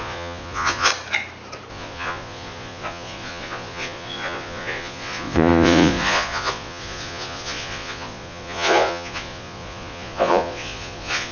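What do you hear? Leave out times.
Packaging being handled on a glass tabletop: plastic wrap and a cardboard box rustling, paper inserts handled, and scattered light taps and clicks.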